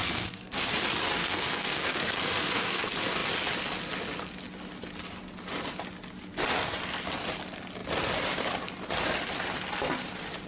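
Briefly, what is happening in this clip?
Clear cellophane film crinkling in irregular bursts as it is unfolded and gathered up by hand around a box.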